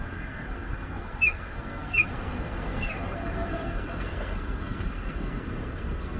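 Street ambience with a steady low rumble of traffic, and three short high chirps about one to three seconds in.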